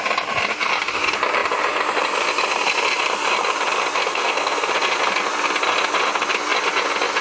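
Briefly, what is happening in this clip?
Garden shredder running under load, grinding through a short, thick piece of plum tree branch with a steady, dense noise and fine crackle throughout.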